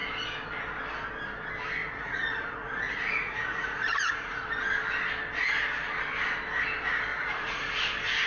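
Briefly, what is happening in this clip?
Budgerigars chattering and squawking without a break.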